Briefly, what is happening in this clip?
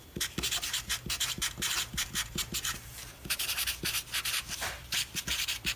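Black felt-tip marker writing on a large sheet of paper: many quick strokes in runs, with short pauses a couple of times.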